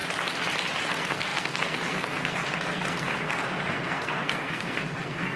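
Audience applauding in a large hall, a dense patter of clapping that eases off slightly over the last few seconds.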